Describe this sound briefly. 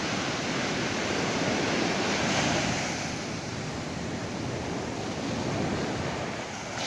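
Atlantic surf breaking and washing up a sandy beach.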